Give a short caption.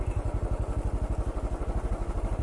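Royal Enfield Bullet 500 EFI's air-cooled single-cylinder engine running as the bike is ridden.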